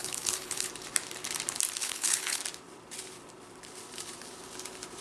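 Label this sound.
plastic bag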